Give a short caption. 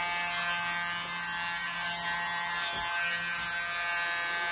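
Small handheld electric mini blower running steadily: a small motor's high whine, blowing air over wet acrylic paint.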